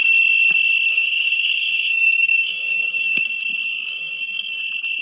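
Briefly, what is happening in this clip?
Geiger counter's speaker giving a continuous high-pitched buzz, its clicks run together into one tone by the very high count rate from uranium ore strong enough to peg the meter on the times-10 scale.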